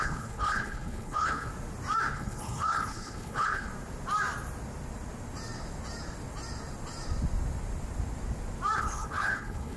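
Crow cawing: a quick series of about seven caws, then fainter calls, then two more caws near the end.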